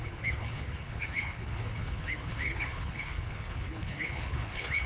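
Outdoor ambience: a steady low rumble with a bird calling in short, rising chirps, repeated irregularly every half second to a second.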